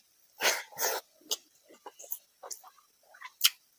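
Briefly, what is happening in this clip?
Close-miked eating by hand of rice and fish curry: irregular wet chewing and mouth clicks.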